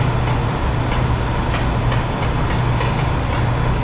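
Light, irregular clicks of a stylus pen tapping a writing surface as a word is handwritten, over a steady low hum.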